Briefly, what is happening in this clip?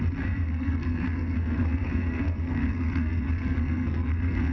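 Steady rumble of wind buffeting and tyre noise on asphalt, picked up by a camera mounted on a moving road bike.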